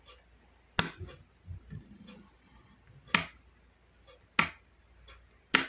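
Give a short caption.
Fingers typing or tapping.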